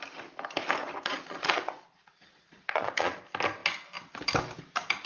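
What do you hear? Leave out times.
Steel chainsaw chain rattling and clinking link against link as it is handled and worked off the saw's bar.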